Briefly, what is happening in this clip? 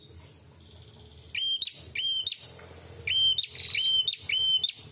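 Red-headed prenjak, a tailorbird, calling.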